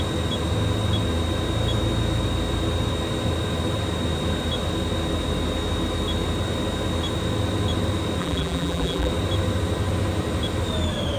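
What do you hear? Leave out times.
Haas VF-8 vertical machining center's spindle running steadily at 5,000 RPM with a high, steady whine and a few scattered light ticks.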